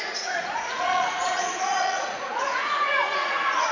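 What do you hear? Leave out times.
Basketball dribbled on a hardwood gym floor, a few bounces, over many voices and shouts from players, coaches and spectators in a large gym.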